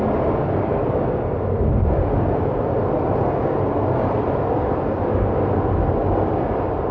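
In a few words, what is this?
street traffic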